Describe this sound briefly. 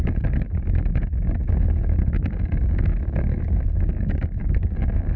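Power Wheels ride-on toy car driving along a concrete sidewalk: its electric drive motors and gearboxes whine steadily over the rumble and rattle of hard plastic wheels.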